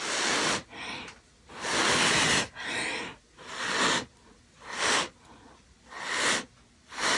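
A person blowing hard, in repeated puffs of breath, onto wet fluid acrylic paint to push it into blooms: about eight short rushes of air, roughly one a second, with breaths drawn between them. The third, about one and a half seconds in, is the longest and loudest.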